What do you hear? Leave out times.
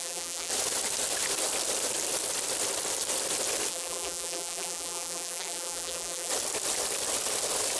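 Steady rain falling: an even hiss scattered with fine drop ticks.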